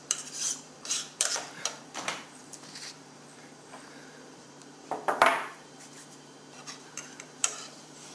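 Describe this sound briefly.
Metal fork clicking and scraping against a plate while cutting up a fried egg.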